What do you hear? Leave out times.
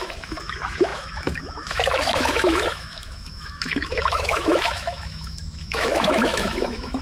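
Kayak paddle strokes dipping and splashing in river water: one early on.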